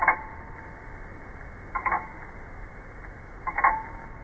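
An 18-size Waltham Model 1879 P.S. Bartlett pocket-watch escapement ticking, slowed down: three drawn-out ticks about 1.8 seconds apart, each a quick cluster of clicks with a short ring. The watch is fully wound after a balance staff replacement, and its balance is swinging at nearly 360 degrees of amplitude, the sign of a healthy restaff.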